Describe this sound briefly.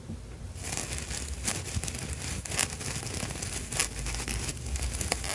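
Plush Beanie Baby bear rubbed and squeezed close against a foam microphone windscreen.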